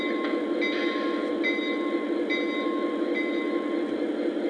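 Lionel Legacy O-scale Norfolk Southern SD90MAC model locomotive running, its onboard sound system playing a steady diesel engine rumble. A short ringing tone repeats a little under once a second.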